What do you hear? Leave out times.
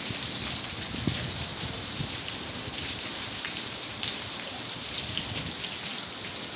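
Heavy rain falling steadily: an even hiss with scattered sharp drop impacts on hard surfaces.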